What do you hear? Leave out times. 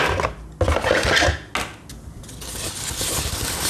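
Packaging being handled: a cardboard box opened with its flaps knocking and scraping, and a thin plastic bag crinkling and rustling as the fan is pulled out of it.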